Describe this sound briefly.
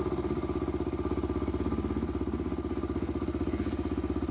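Dirt bike engine idling steadily.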